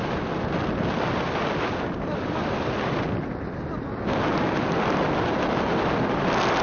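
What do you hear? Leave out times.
Loud wind rushing over a handheld action camera's microphone in paraglider flight, the airflow from the glider's forward speed.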